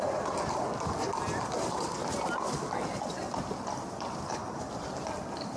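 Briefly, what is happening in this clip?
Hoofbeats of a horse trotting on an indoor arena's sand footing: a regular run of soft footfalls.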